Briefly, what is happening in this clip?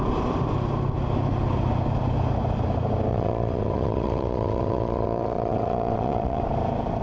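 Honda sport motorcycle's engine accelerating through the gears, its pitch climbing and dropping back several times as it upshifts.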